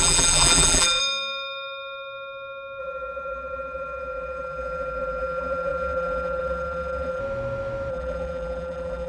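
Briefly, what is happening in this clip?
Restored circa-1907 Faraday electric fire bell ringing in short bursts, its clapper rapidly hammering the polished gong: a few brief rings.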